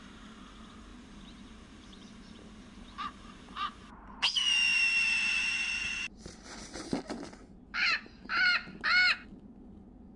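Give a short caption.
Recorded bird calls of several species played one after another.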